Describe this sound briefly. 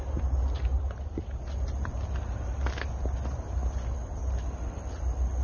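Steady high-pitched drone of tropical forest insects, with a low rumble underneath and a few faint ticks.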